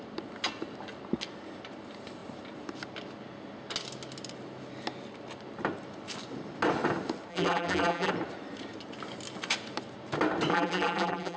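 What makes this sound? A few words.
ratchet wrench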